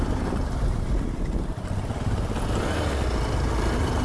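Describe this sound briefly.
Motorcycle being ridden, its engine running under loud, steady wind and road noise on the microphone.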